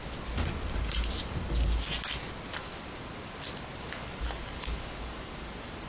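Sheet of origami paper being folded and creased by hand: soft rustles and crinkles, with one sharp crackle about three and a half seconds in.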